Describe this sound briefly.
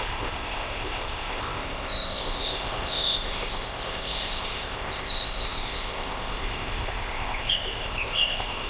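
Nature ambience.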